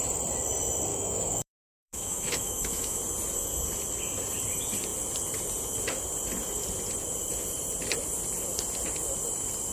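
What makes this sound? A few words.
insects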